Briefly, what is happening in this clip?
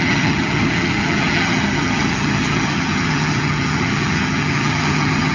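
Komatsu D58 crawler bulldozer's diesel engine running steadily under load while it pushes dirt.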